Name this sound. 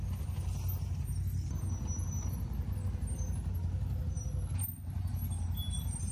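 ATV engine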